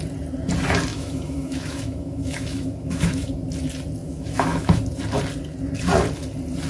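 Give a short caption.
Wooden spatula stirring and turning fried rice in a non-stick frying pan.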